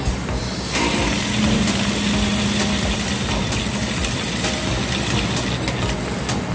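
Industrial sewing machine running steadily, stitching along the edge of the fabric, the sound filling out about half a second in.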